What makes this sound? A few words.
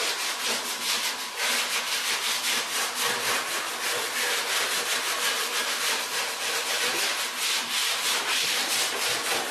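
hand sanding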